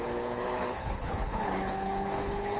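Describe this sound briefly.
A Ford Coyote-based Aluminator XS 5.0 V8 in a Mustang race car, heard from inside the cockpit at racing speed. The engine note rises and falls through gear changes.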